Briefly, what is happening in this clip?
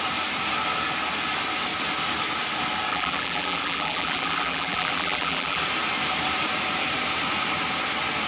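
Sawmill band saw running steadily, its blade cutting lengthwise through a gmelina log.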